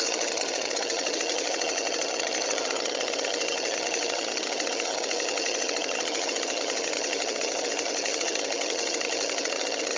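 Gasoline chainsaw running steadily at idle, with no revving.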